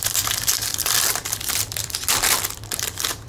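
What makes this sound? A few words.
card pack wrapper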